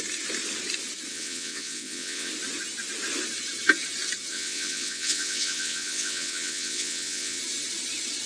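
Steady, even hiss of outdoor background ambience, with a few faint clicks, the clearest about four seconds in.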